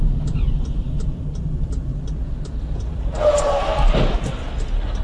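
Car driving, its engine and road noise a steady low drone, with faint even ticking at about three a second. About three seconds in, a louder noisy burst with a brief held tone and a sharp knock rises over it.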